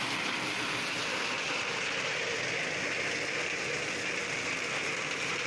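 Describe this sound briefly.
Steady rain falling on corrugated metal roofing and sheeting, with runoff pouring off the roof edge and splashing onto a metal sheet.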